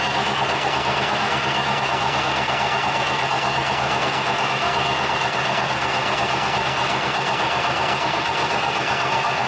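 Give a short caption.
Suzuki Boulevard C109R's 1783 cc V-twin idling steadily, having just been started.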